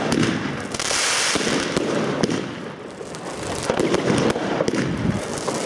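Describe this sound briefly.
Fireworks going off in quick succession: many sharp pops and crackling from crackling stars.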